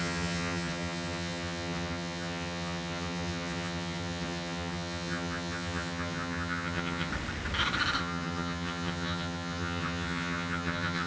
Dunnet Head, Highlands - Cliffside bird colony
I'm no ornithologist, so I couldn't tell you what kind of birds these are but they looked not unlike gulls and there were hundreds of them - and others - along the cliffs here at Dunnet Head. I climbed down the cliff as far as I felt comfortable to get closer but quickly got too scared to try to descend any more.
Thurso, UK, May 2016